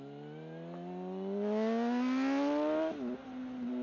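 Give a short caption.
Yamaha R1's inline-four engine heard from the saddle: running steadily at part throttle.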